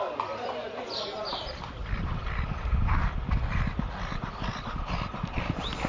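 Racehorse's hooves clip-clopping on a paved stable aisle as it is led at a walk, with faint voices in the background.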